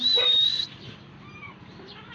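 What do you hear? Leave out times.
Pet lovebirds in an aviary calling.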